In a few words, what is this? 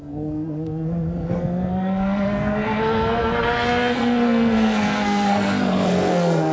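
rally car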